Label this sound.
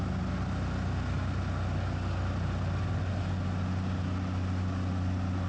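crane engine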